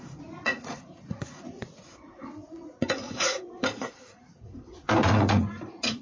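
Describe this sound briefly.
Metal spatula scraping and clinking against a pan and a steel plate as a sticky jaggery, sesame and peanut mixture is scraped out and spread. Irregular scrapes and knocks.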